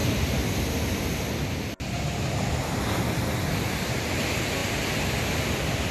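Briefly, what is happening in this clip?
Sea surf washing onto a sandy beach, with wind rumbling on the microphone.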